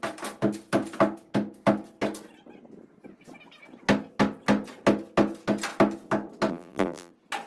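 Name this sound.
hammer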